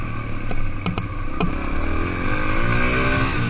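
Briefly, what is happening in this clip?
Dirt bike engine revving up and falling back several times while riding over rough ground.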